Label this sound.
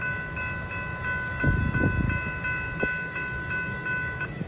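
train horn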